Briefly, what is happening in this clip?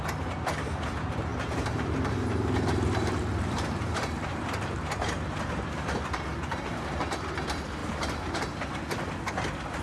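Freight train of propane tank cars rolling past: steel wheels clicking unevenly over the rail joints above a steady low rumble.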